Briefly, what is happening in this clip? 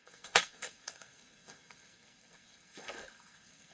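Hands and a plastic basket splashing and sloshing in shallow muddy pond water while catching fish, with irregular rustles and snaps of branches being pulled aside and a few sharp knocks.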